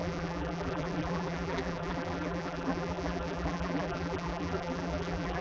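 Steady low hiss of microphone room noise, with two faint computer-mouse clicks close together a little under one and a half seconds in.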